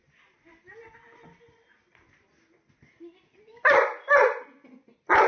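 A dog barking three times in the second half, loud and short, after some faint whining.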